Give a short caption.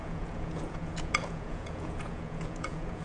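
Close-up eating sounds of a pho meal.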